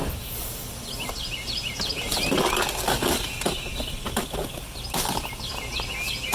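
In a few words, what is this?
tackle box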